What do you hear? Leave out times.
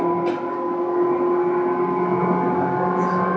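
Tobu 9000 series electric commuter train running, heard from inside the car.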